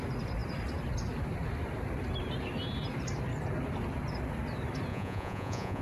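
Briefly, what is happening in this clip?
Small songbirds chirping in short, scattered calls.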